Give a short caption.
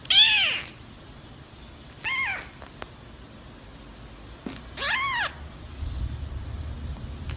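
Newborn kitten mewing.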